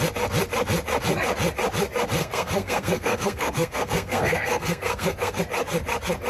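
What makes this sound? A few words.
hand saw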